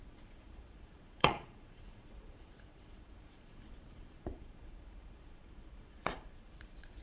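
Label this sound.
mini tripod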